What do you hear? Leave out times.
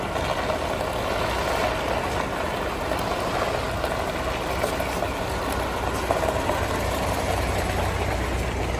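1984 Scania T112H truck's 11-litre straight-six diesel engine idling steadily, at an even pitch with no revving.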